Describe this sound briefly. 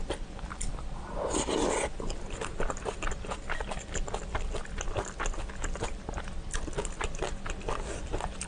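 Close-miked chewing and crunching of rice, kimchi stew and kimchi, a dense run of small wet clicks and crackles, with light taps of chopsticks and a spoon on the dishes.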